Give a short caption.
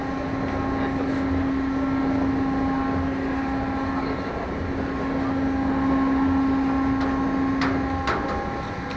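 A car ferry's engines running with a steady drone and a constant hum.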